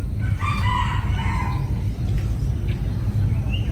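A rooster crows once, a call of a little over a second starting about half a second in, over a steady low hum. A few short high chirps come near the end.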